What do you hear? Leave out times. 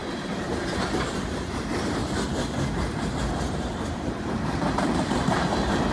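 Freight train of tank cars, autoracks and covered hoppers rolling past close by, the wheels clattering over the rails with some wheel squeal.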